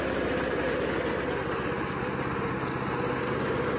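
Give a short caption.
Husqvarna YTH 18542 lawn tractor's 18.5 horsepower Briggs & Stratton engine running under throttle with the mower blade engaged.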